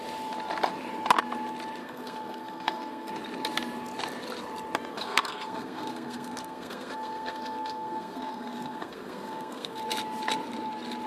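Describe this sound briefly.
Sharp clicks and knocks of a fish-measuring tape and gear being handled, over a steady mechanical hum throughout.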